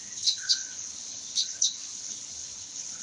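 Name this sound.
rain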